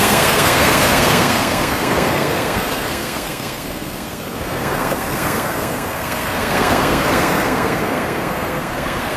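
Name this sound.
ocean waves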